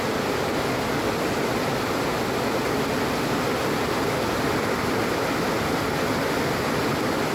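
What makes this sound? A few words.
rain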